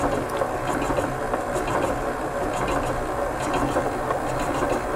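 Electric stand mixer running steadily at low speed, its silicone-edged beater working an egg into creamed butter and sugar.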